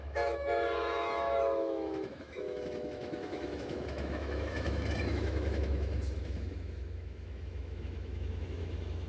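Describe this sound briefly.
A diesel-hauled New Jersey Transit Atlantic City Line train approaches a grade crossing sounding its horn in a series of long blasts, with the engine's steady low drone underneath.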